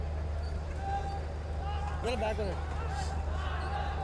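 Cricket stadium ambience: a steady low hum under faint, scattered distant voices from the crowd, with a short burst of voices about two seconds in.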